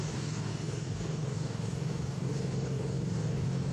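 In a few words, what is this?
vehicle engine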